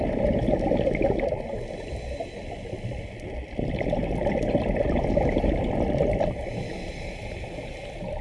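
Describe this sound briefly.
A scuba diver's regulator breathing, heard underwater.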